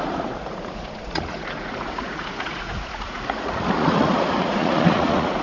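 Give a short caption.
Small waves breaking and washing over a pebble beach in surges.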